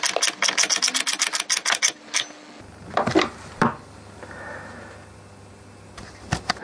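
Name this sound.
ratchet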